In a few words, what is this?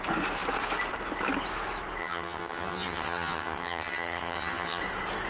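ambient noise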